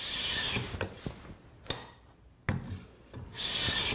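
Jointer plane taking two long shaving strokes across a thin wooden side panel, a hissing swish each time, with a few light knocks between strokes. The panel is being planed down because it came out slightly thicker than half an inch.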